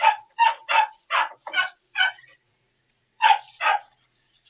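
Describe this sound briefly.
A dog barking in a dozen or so short, high-pitched yaps, in three quick runs with brief pauses between them.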